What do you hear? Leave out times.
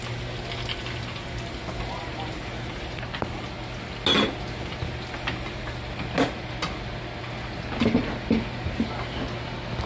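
Breaded chicken frying in hot oil in an electric deep fryer: a steady sizzle that grows a little louder part way through. Several sharp metallic clicks of tongs knocking against the fryer's wire basket.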